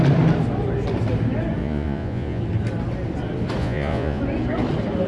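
Indistinct voices of people in a large hall over a steady low hum, as an ATL SkyTrain automated people-mover train pulls in behind the platform's glass screen doors.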